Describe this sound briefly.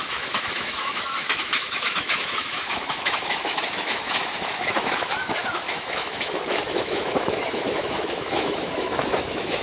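Mumbai suburban local electric train running at speed, heard from aboard: a steady rush of wheels on rail with rapid clicking over the rail joints.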